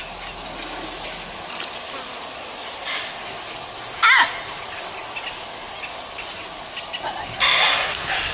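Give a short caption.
Bush ambience: a steady high-pitched buzz with faint scattered chirps.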